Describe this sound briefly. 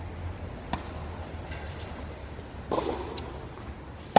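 Tennis rackets striking the ball in a baseline groundstroke rally.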